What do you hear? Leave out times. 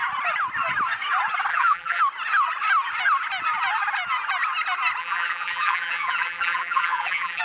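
A large flock of bronze turkeys gobbling and calling over one another in a dense, continuous chorus.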